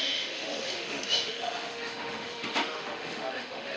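Light knocks and clinks of a utensil against pots and cookware on a kitchen stove, the sharpest click about three quarters of the way through.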